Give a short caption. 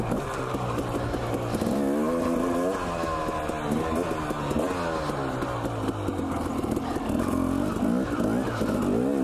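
Husqvarna TE 250 two-stroke dirt bike engine revving up and down repeatedly as it is ridden over rocky single track.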